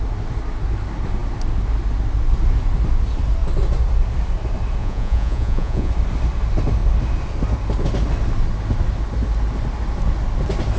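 Passenger train in motion heard from inside its carriage through an open barred window: a steady rumble of the wheels on the rails and the carriage running along, with a few faint ticks and rattles over it.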